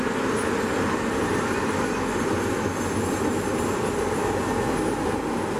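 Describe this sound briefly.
CTA Blue Line subway train running along an underground station platform as it pulls out: a steady rumble of wheels on rail.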